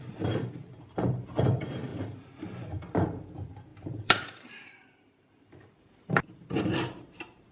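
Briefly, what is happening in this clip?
Diagonal side cutters working at the rusty wire guide of an old kerosene lamp, with scraping and handling of the metal.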